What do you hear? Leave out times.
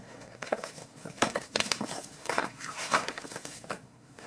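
Folded paper instruction sheet being handled and turned.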